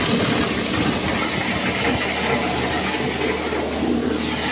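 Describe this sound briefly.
Maize sheller driven by a 7.5 HP petrol engine running under load: the engine's steady note under a dense, continuous rattle of cobs being shelled in the drum.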